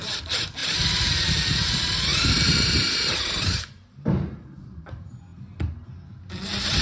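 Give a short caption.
Power drill boring screw holes through the lugs of brass shower wall-plate fittings into a multi-panel wall board.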